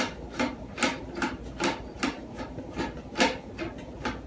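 Plastic flush-valve nut being turned by hand onto the threaded shank under a Kohler toilet tank, giving a run of light clicks about two or three a second.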